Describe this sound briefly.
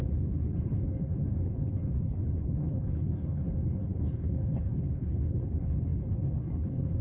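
Airbus A320 climbing after takeoff, heard from inside the passenger cabin: a loud, steady, deep rumble of the jet engines at climb power, with a constant hum running through it.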